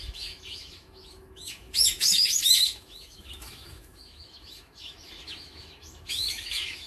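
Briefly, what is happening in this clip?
Small songbirds chirping continually.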